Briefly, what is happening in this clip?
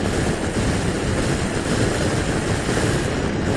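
Steady, even wind rush over a GoPro action camera's microphone while riding a Honda SH350i scooter at motorway speed.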